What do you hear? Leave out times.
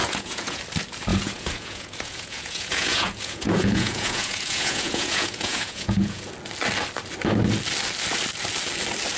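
Plastic courier mailer bag and bubble wrap crinkling and rustling as a parcel is unwrapped by hand, with many short sharp crackles and clicks.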